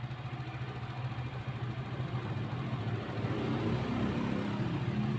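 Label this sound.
motorcycle engine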